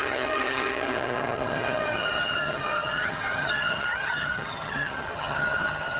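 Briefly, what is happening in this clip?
A train rolls past with wheel rumble and squeal from its cars.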